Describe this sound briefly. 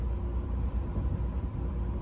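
Truck cab on the highway: a steady low drone of engine and road noise.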